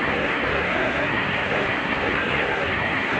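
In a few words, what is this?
river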